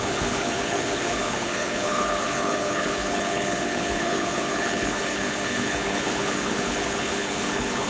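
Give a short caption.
CNC mill (Haas VF2SS) spindle at 12,000 rpm roughing a metal wheel disc with a 3-flute end mill under flood coolant: a steady cutting whine over the hiss of coolant spray.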